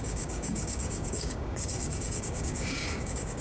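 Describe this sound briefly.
Sandpaper rubbed by hand over a wooden tobacco-pipe bowl: a fast, even run of rasping strokes.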